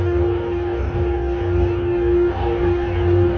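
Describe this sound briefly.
Otis 2000R passenger lift car travelling, heard from inside the car: a steady hum with one held tone over a low rumble.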